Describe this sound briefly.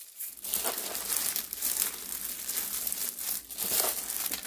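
Hands in disposable plastic gloves tossing young radish and cabbage greens through wet chili seasoning in a plastic basin.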